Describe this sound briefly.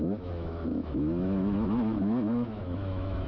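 Enduro dirt bike engine heard close up from on the bike, revving up and down over and over as the throttle is blipped and rolled on and off.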